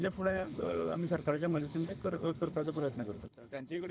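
A man speaking, with a steady hiss behind his voice that drops away about three and a half seconds in.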